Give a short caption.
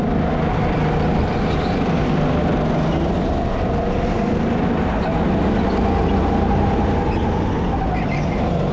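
SR5 200cc kart engine running hard, its pitch rising and falling.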